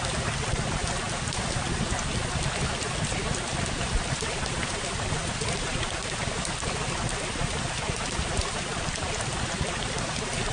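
Steady hiss and low rumble with many scattered sharp clicks and crackles.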